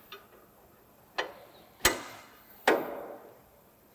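Metal knocks and clicks of a multi-tool levering a draper header's reel cam round to a new position: a few sharp knocks, each ringing briefly, the loudest about two seconds in.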